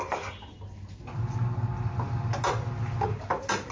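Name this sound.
spoon and pan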